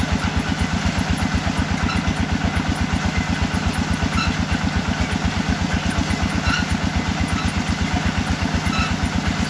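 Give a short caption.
Engine of a small truck-mounted water-well drilling rig running steadily while drilling, with an even, rapid pulse.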